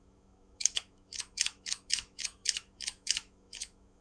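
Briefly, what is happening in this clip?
Quick clusters of sharp, high clicks and taps from a golf cart's plastic forward/reverse switch assembly being handled and fitted into its bracket.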